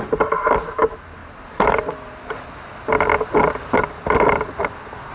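Clattering and scraping of the underbody skid plate being handled and fitted back under the car: several quick groups of knocks with a slight metallic ring, and one sharp knock about one and a half seconds in.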